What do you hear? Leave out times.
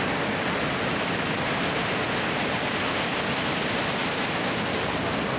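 Ocean surf breaking and washing up a sandy beach: a steady, unbroken rush of water noise.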